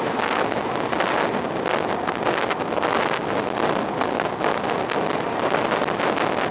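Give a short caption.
Wind buffeting the microphone in uneven gusts over the steady road noise of a car driving at speed.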